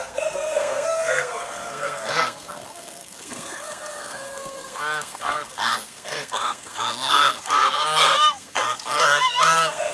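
A flock of domestic geese honking, with a run of rapid, repeated honks in the second half.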